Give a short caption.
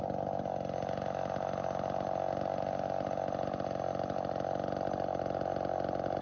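Homelite XL-12 two-stroke chainsaw cutting through a log at full throttle.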